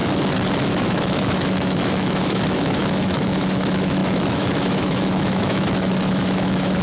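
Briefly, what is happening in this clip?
Gyrocopter engine and propeller droning steadily in flight, with heavy wind rush over the microphone.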